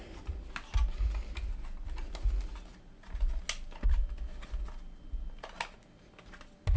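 Plastic case of a 1970s RGD Rover portable transistor radio being handled and turned over by hand on a silicone mat: scattered light clicks and low knocks, with a louder knock near the end.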